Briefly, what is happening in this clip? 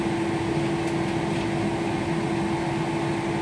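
Steady airliner cabin noise during taxi: the engines at idle and the cabin air-conditioning make an even hiss, with a strong, steady mid-pitched hum throughout. A few faint clicks sound now and then.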